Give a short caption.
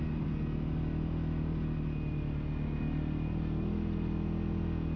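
ATV engine running while riding, its pitch rising and falling gently with the throttle.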